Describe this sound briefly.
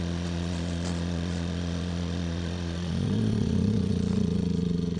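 Small portable generator engine running at a steady idle.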